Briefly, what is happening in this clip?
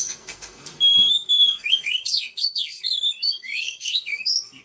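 Oriental magpie-robin singing: a varied, continuous run of clear whistles, rising and falling slurred notes and sharp chips, broken only by a few brief pauses.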